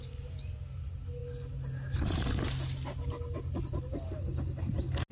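Soft scuffing of a coyote and a dog pawing and nosing at a groundhog burrow in loose dirt, with one louder rustling scrape about two seconds in. Faint bird chirps in the background.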